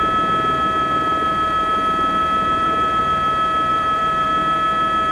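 A steady high whine made of several unchanging tones over a low, even hiss, with no speech.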